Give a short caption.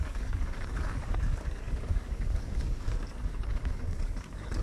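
Mountain bike ridden down a rough technical trail: a steady rush of tyre and wind noise, broken by frequent knocks and rattles as it goes over bumps.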